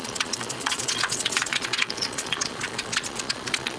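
Hot frying oil poured from a frying pan into a disposable aluminium foil pan, crackling and pattering densely and irregularly, over a steady low hum.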